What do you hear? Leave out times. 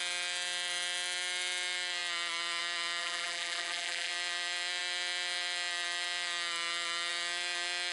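Small two-stroke model-aircraft diesel engine on a 7x4 propeller running flat out from its 10cc tank with a steady high-pitched buzz.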